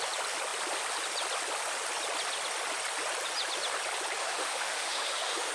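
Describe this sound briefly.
Stream running over rocks, a steady rushing wash.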